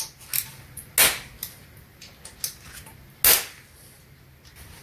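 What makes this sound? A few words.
hex key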